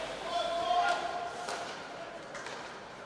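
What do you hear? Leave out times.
Live ice hockey game sound: faint voices and a held shout from players and spectators in the arena, with a few sharp knocks of sticks and puck during play.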